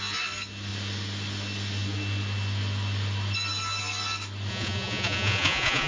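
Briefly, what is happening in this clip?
Table saw motor starting up and running with a steady hum.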